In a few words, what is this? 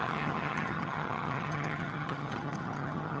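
car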